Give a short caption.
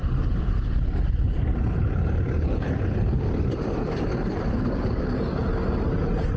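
Wind buffeting the camera microphone outdoors: a steady, loud low rumble that barely changes in level.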